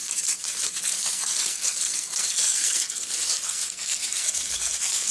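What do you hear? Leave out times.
Aluminium foil wrapping crinkling and crackling as it is unfolded and peeled open by hand, a continuous stream of small crackles.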